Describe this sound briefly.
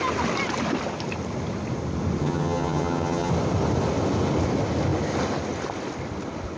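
Sea surf breaking and washing over a rocky shore, a continuous rush of water that swells louder and eases off in slow surges.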